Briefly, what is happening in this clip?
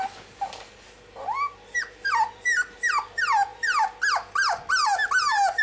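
Puppies whimpering and squealing.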